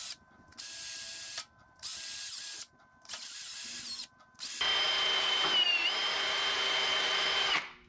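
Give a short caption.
Cordless drill spinning a wire brush against a tractor's PTO shaft to clean it up.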